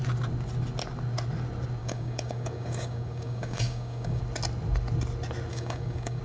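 Topps Rip trading card being torn and peeled apart by hand to free the mini card inside: faint scattered clicks and scratchy cardboard tearing, with one sharp snap about four seconds in. A low steady hum runs underneath.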